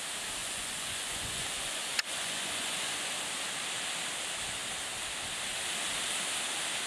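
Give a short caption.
Rough, wind-driven lake waves churning and breaking in a steady rushing wash.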